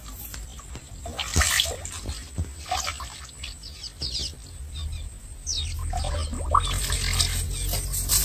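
A hooked fish splashing and thrashing in shallow canal water, in short irregular splashes, over a low rumble of wind on the microphone.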